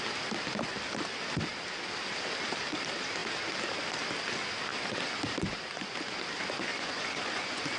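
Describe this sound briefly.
Steady rain falling on a pond and the grass around it.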